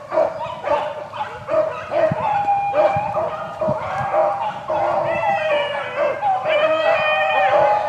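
A pack of beagles baying and yelping together as they run a rabbit's trail, many overlapping calls with no pause, growing fuller in the second half.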